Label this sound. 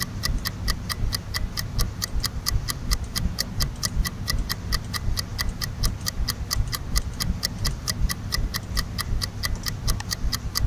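ticking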